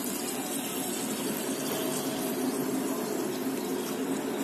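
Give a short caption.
Small batch of potato sticks deep-frying in a miniature pan of hot oil: a steady sizzling and bubbling, with a few faint clicks.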